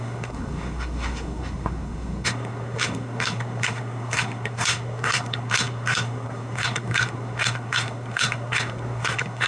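Small kitchen knife chopping cucumber slices into thin sticks on a plastic cutting board: a run of sharp taps, about three a second, starting about two seconds in after a quiet stretch of handling.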